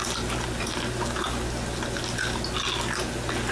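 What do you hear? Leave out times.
People chewing and crunching crispy fried chicken close to the microphone: irregular short crackles and mouth sounds, with no steady rhythm.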